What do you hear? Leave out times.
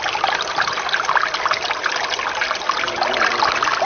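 Water trickling steadily: an even, fine patter with no pauses.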